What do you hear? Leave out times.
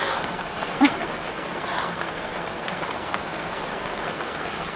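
Steady rain falling, a soft even hiss.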